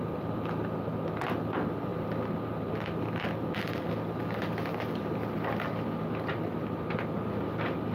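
Packaging being handled and pulled open by hand: scattered crinkles and clicks, the loudest two about one and a half seconds in, over a steady background hum.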